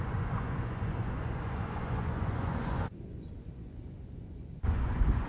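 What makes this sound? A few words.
insects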